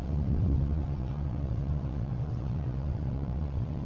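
Steady low rumble of store background noise, with a louder bump a little under a second in.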